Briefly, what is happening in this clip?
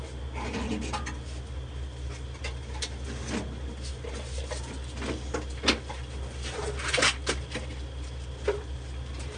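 A trapped mouse scrabbling inside a plastic water-jug trap: scattered faint scratches and small clicks against the plastic.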